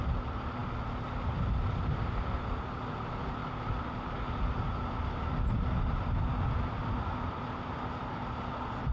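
Steady hum of idling vehicle engines, with an uneven low rumble underneath and one sharp thump near the end.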